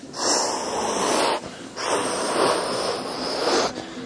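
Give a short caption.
A person imitating a jet airliner taking off with their voice.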